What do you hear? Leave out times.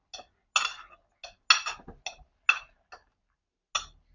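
A cooking ladle and spatula knocking and clinking against an aluminium pot as boiling greens are stirred: a string of irregular sharp clicks, several close together in places.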